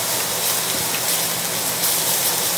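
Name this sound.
frying pan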